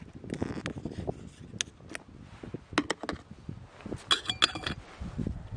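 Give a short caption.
A spoon clinks and scrapes against an Esbit metal cook pot, with scattered light knocks.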